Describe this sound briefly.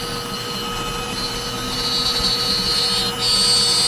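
A CNC router milling a sign into a wood panel: the trim router's spindle runs with a steady whine. A higher, louder whine from the machine's motion swells and fades several times as the cutter moves through the carve.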